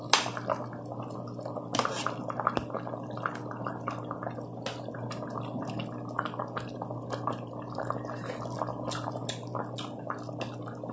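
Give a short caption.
A metal ladle and utensils clinking and scraping against an aluminium cooking pot as soup is stirred and served, with liquid sloshing, over a steady low hum.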